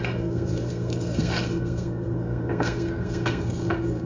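Artificial flower and fern stems rustling and crackling in a few short bursts as they are handled and sorted, over a steady low hum.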